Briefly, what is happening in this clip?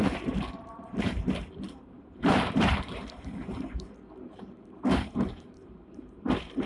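Hong Kong sixth-generation double-decker tram running, heard from inside the car.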